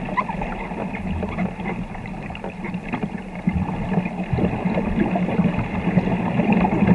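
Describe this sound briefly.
Crew paddling a 24-foot war canoe: repeated paddle strokes splashing into the water, with water rushing along the hull.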